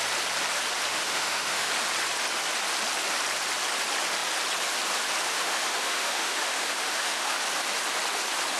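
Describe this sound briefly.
Steady rush of water from a flowing forest stream.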